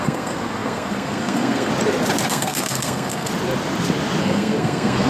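A flock of domestic Kirkuk pigeons on a rooftop, with a quick flurry of wing flaps and clicks about two seconds in, over a steady background hiss. A low hum swells near the end.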